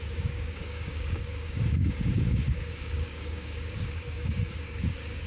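A large flock of starlings chattering in the trees, a dense continuous mass of overlapping calls. Wind buffets the microphone in low gusts, strongest about one and a half seconds in.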